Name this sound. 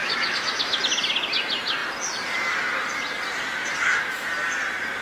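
crow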